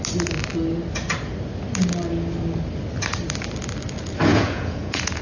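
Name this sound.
cereal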